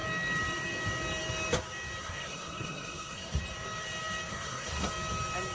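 Steady hum and whine from a parked airliner and its apron equipment, with a few sharp knocks of footsteps on metal boarding stairs.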